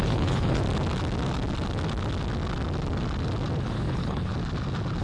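Space Launch System rocket lifting off: a steady low rumble from its four RS-25 core-stage engines and two solid rocket boosters.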